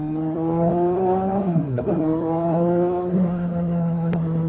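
Suzuki Hayabusa inline-four motorcycle engine in a lightweight Seven-style car, heard onboard, accelerating with rising revs, a quick upshift about two seconds in and a second pull. About three and a half seconds in the revs drop again and the engine holds a steady speed.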